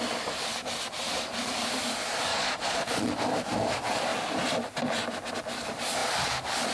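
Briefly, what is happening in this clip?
A cloth wiping over the plastic engine cover of a Mercedes SL500 engine bay, a steady rubbing.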